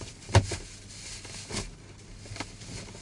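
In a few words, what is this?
paper bag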